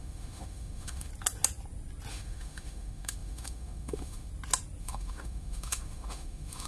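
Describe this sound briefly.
A stick stirring and pulling tacky bird lime made from rubber latex in a small container, with sticky tearing sounds and irregular sharp clicks, about seven of them.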